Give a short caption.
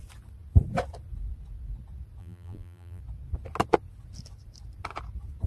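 Makeup items being handled and set into a drawer: about a dozen irregular clicks and clatters of plastic cases and compacts, with short quiet gaps between them.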